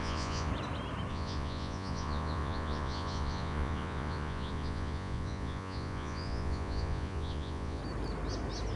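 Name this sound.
songbirds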